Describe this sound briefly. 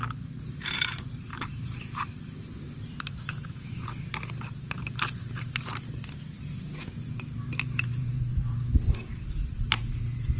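Scattered sharp metal clicks and clinks of small air fittings and hand tools being handled and screwed into an air-ride suspension leveling valve, over a steady low hum.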